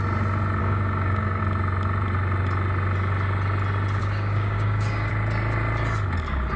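Motorcycle engine running steadily at cruising speed, heard from the bike carrying the camera; its pitch drops about six seconds in, as the throttle is eased.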